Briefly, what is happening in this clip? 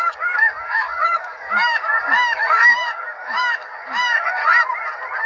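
A large flock of snow geese calling in flight: dozens of overlapping high, yelping honks in a dense, continuous chorus.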